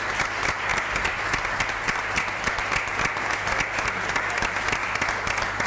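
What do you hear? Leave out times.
Audience applauding, a steady spread of many hands clapping that starts right as the speech ends.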